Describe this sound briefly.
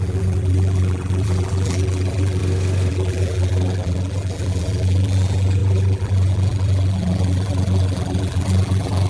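Walk-behind gasoline lawn mower running steadily while cutting grass.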